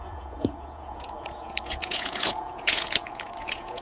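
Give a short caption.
A trading card pack's wrapper being torn open by hand.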